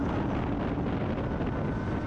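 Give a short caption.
Wind rushing over the microphone of a riding Super Soco TC Max electric motorcycle, a steady low buffeting.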